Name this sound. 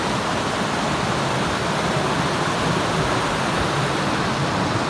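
stream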